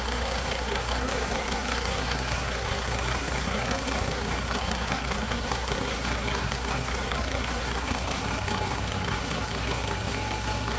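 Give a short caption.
Detroit Series 60 12.7-litre diesel engine of a 1989 Kenworth W900 idling steadily, heard close up in the engine bay.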